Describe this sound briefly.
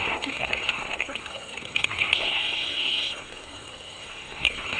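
Scuba divers breathing through their regulators underwater.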